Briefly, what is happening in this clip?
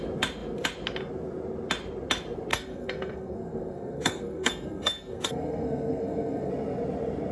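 Hand hammer striking a red-hot 3/8-inch 1095 steel rod on an anvil.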